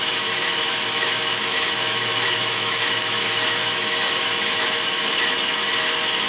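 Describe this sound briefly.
Battery drill running steadily and slowly, its bit cutting a pilot hole through an oiled steel chainsaw guide bar and throwing off curls of metal swarf.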